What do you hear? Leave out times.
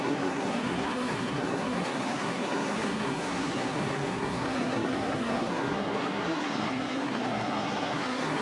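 IMCA Hobby Stock race cars' V8 engines running hard around a dirt oval, a loud, steady engine drone with no let-up.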